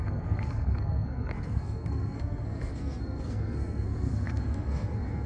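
Steady low rumble of a car driving, heard from inside the cabin, with a few faint ticks over it.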